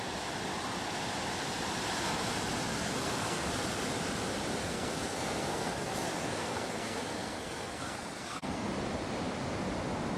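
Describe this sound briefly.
Ocean surf breaking and washing on a sandy beach: a steady rushing noise.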